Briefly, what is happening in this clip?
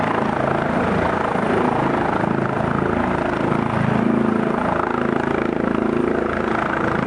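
Eurocopter EC135 air-ambulance helicopter hovering low and setting down to land: steady, loud rotor and turbine noise.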